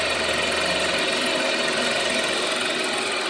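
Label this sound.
power tool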